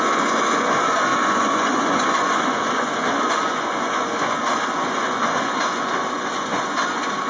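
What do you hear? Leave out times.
Tractor and Claas Quadrant large square baler working straw.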